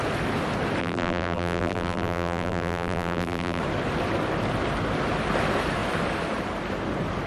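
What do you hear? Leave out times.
Sea waves washing and wind on the microphone.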